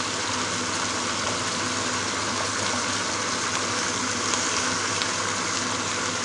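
Chicken thigh pieces sizzling steadily as they brown in a little olive oil in a nonstick pan.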